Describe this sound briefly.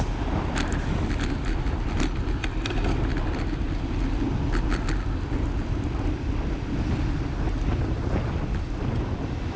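Wind buffeting a handlebar-mounted action camera on a moving road bike, heavy and low, with road rumble underneath and scattered sharp ticks and rattles.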